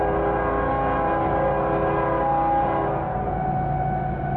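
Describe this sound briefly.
Canadian Pacific diesel locomotive sounding its horn in several long blasts as it approaches. The horn's pitch falls as the locomotive passes, and the rumble and wheel clatter of the passing double-stack container cars take over.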